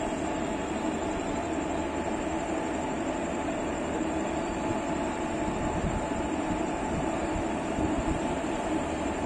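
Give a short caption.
WAP-4 electric locomotive hauling a passenger express out of the station at low speed: a steady rumble of the locomotive and coaches, with a constant hum and a thin high whine.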